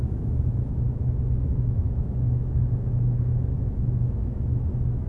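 A steady, deep low rumble, like a droning hum, with nothing sharper above it.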